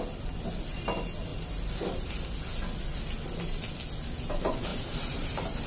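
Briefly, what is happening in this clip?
Marinated chicken leg pieces sizzling in mustard oil in a nonstick frying pan, with a steady hiss and the occasional scrape and knock of a wooden spatula turning them.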